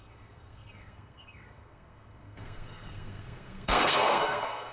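Glock 30 SF .45-calibre pistol fired once about four seconds in, with a second shot at the very end a little over a second later; each sharp report rings and echoes out for about a second. Before the shots, a few faint bird chirps are heard.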